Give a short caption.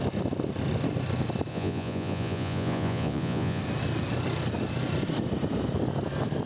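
Honda CG Titan 125 KSE motorcycle's single-cylinder four-stroke engine running steadily while riding along a dirt road, heard through a handlebar-mounted phone's microphone.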